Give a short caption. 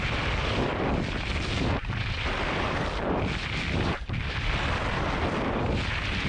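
Skis carving down hard-packed groomed snow.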